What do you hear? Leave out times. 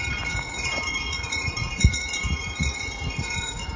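Chimes ringing, several clear held tones at different pitches sounding over one another.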